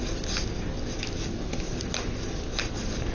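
Tarot deck being shuffled by hand: faint, irregular clicks and snaps of card edges, the sharpest about one and a half seconds in.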